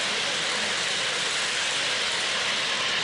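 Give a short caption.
O-gauge three-rail model trains running on metal track: a steady rolling whir of wheels on rail as the cars pass.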